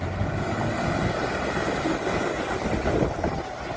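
2002 Iveco ML90E flatbed truck driving across gravel: its diesel engine running with a steady low rumble under the noise of tyres rolling over loose stones.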